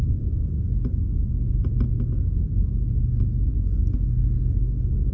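Tabby cat purring steadily close to the microphone, a continuous low rumble, with a few faint ticks about one and a half seconds in.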